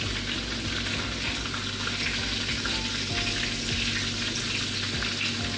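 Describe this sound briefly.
Egg batter for telur gulung frying in hot oil in a wok: a steady sizzle with fine crackles.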